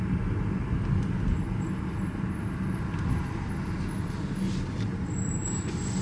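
Steady low rumble of city street traffic, with a faint thin high tone near the end.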